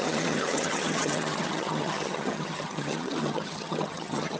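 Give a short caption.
Kayak paddle strokes splashing in the river, with water rushing past the hull through a shallow riffle.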